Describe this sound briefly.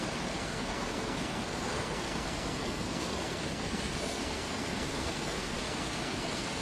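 EWS Class 66 diesel-electric locomotive, with its EMD two-stroke V12, running past with a train of bogie hopper wagons.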